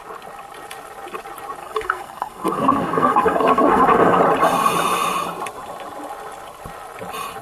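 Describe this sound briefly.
Underwater sound: a faint bed of water noise with scattered clicks.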